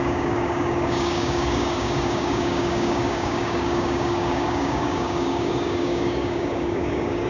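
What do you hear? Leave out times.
JR West 103 series electric commuter train standing at the platform, its equipment humming steadily on one tone.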